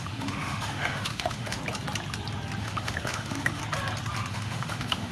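Raw eggs and seasonings sloshing in a stainless steel bowl as a metal whisk beats them, with a quick, uneven run of clicks from the whisk striking the bowl.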